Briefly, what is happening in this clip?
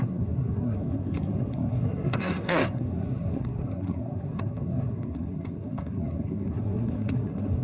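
Car engine and road noise heard from inside the cabin while driving: a steady low rumble with small rattles and clicks.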